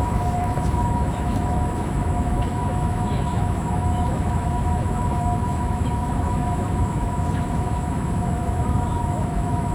大安森林公園, 大安區 Taipei City - in the Park
in the Park, Traffic noise
Zoom H2n MS+XY